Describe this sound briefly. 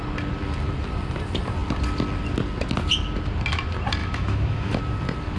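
Tennis balls struck by rackets and bouncing on an outdoor hard court: a string of sharp pops at irregular intervals over a steady low hum.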